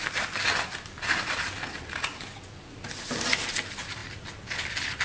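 Scissors cutting a dyed paper coffee filter: faint, scattered snips and paper rustling.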